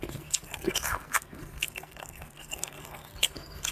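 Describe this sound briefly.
Close-up eating sounds: fingers mixing rice and curry on a steel plate.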